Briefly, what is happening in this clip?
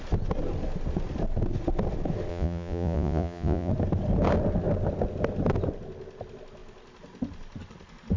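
Microphone handling noise through the PA system.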